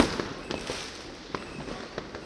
Ellekomstraat, The Hague, Fireworks.
New Year celebration with fireworks.
Zoom H2 recorder with SP-TFB-2 binaural microphones.